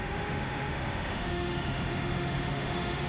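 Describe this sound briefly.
Porsche 997 GT3 Cup's flat-six engine heard from inside the cockpit at full throttle.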